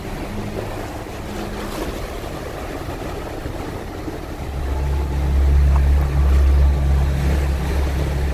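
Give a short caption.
Small ocean waves breaking and washing up a sandy shore.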